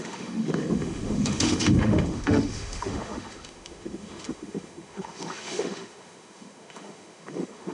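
Water splashing and knocking around a drift boat as a steelhead is landed. The splashing is loudest in the first three seconds, peaking about two seconds in, then eases to softer lapping and scattered knocks, with wind on the microphone.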